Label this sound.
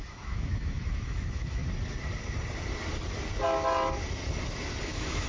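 freight train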